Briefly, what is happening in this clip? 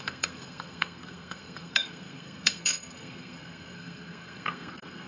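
Light clinks and taps against a glass mixing bowl as a starch, salt and black pepper mix is stirred by hand.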